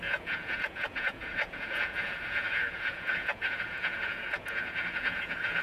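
Railroad scanner radio static starting suddenly, a narrow-band hiss with many sharp crackling pops: the squelch opening as a trackside defect detector keys up its transmission.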